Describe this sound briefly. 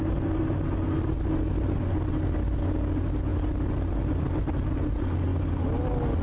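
Steady in-car engine hum and tyre noise from a car driving on a slushy, wet highway.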